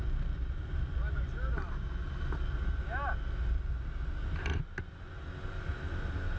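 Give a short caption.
Can-Am Commander 1000 side-by-side's V-twin engine running under way, a steady low rumble heard from inside the cab behind the full windshield.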